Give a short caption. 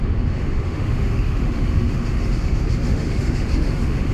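Car cabin noise while driving: a steady low engine and tyre rumble.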